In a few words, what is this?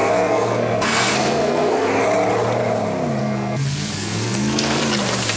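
pickup truck engine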